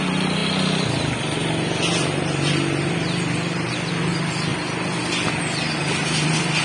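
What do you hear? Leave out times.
A motor vehicle engine running with a steady low hum over outdoor traffic noise.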